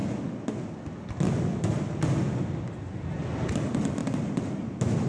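Aerial fireworks display: shells bursting in a rapid string of bangs and crackles over a continuous rumble. Heavier booms come just after the start, at about a second and a half, and again near the end.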